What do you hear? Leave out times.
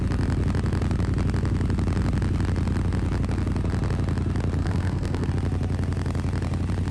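Yamaha Ténéré 700's 689 cc parallel-twin running through an aftermarket HP Corse titanium high-mount silencer.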